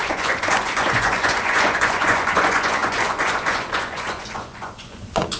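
Audience applauding as the lecturer is introduced, dense at first and dying away about four to five seconds in. Near the end there is a single sharp knock.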